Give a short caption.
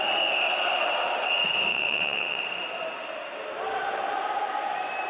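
Ice hockey rink sounds.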